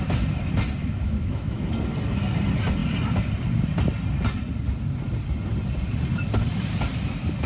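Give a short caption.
Railway passenger coaches rolling past at close range: a steady low rumble.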